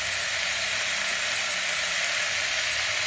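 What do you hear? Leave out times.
Steady sizzling hiss of mutton pieces and small onions frying in hot oil in an open pressure cooker.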